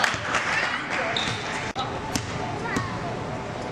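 Voices and shouts from a gym crowd in a large hall as a basketball drops through the hoop. After that comes a basketball bouncing on the court floor: a few sharp, separate bounces.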